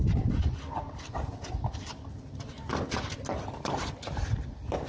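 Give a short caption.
Scattered scuffs and clicks of a man's sandals and a boerboel's feet and claws on brick paving during rough play.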